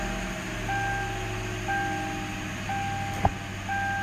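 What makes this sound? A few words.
car chime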